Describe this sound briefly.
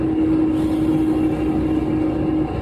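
KiHa 11 diesel railcar running along the line: a steady engine and drive hum over wheel and rail rumble.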